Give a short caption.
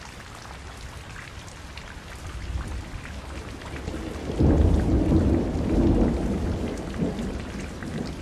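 Steady rain falling, with fine ticks of drops hitting a surface.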